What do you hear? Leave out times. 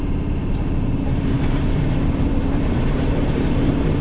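Seibu 301 series resistance-controlled electric train running, heard from inside a motor car: the steady whine of the traction motors and gears over the rumble of the wheels on the rails.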